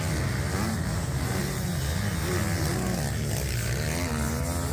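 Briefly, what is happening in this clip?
Several motocross bikes racing over sand, their engines revving up and down and overlapping as riders take a jump and accelerate away. Underneath runs a steady low rumble.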